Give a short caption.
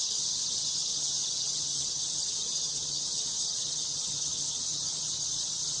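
A dense, steady, high-pitched chorus of summer insects.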